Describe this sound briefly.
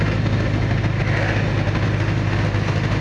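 Old Jeep's engine running steadily at cruising speed, a low drone with road noise.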